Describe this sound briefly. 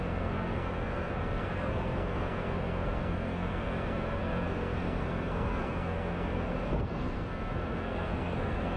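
Motor scooter running at a steady cruising speed, its engine hum mixed with road and wind noise.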